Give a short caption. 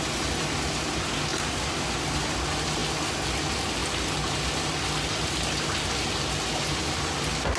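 Pork steak sizzling steadily in a frying pan.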